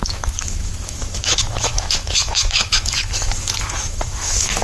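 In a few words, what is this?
chewing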